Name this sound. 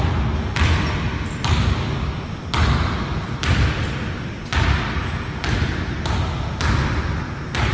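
basketball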